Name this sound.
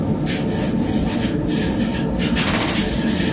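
handling noise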